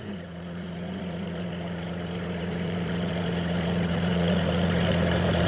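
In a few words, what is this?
car exhaust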